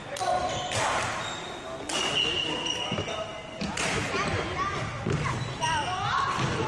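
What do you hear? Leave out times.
Court shoes squeaking and stepping on a wooden badminton court, with scattered sharp knocks throughout and several short high squeaks, echoing in a large hall.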